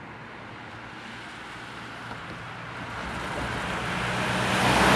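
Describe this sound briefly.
A road vehicle drives past.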